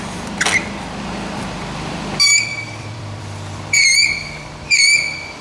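A marker squeaking as it is drawn along a speed square on a steel plate: three short high squeaks in the second half, after a brief scrape at the start.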